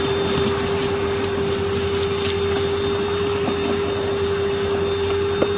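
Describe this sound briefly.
Upright bagless vacuum cleaner running with a steady motor whine while its hose tool sucks up crushed cornflakes, with a few sharp ticks as pieces go up the hose.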